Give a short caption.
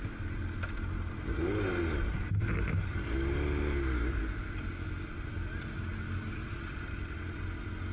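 Sport motorcycle riding at speed, heard from the bike: a steady engine drone mixed with rushing wind.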